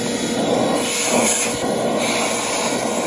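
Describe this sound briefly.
Vacuum cleaner running, its hose nozzle sucking dirt out of a car's glovebox cavity: a steady whine whose suction note shifts as the nozzle moves about, with a couple of brief knocks later on.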